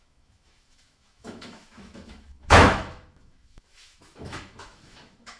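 A door slams shut with one loud bang a little before halfway through. Shuffling and rustling movement comes before and after it.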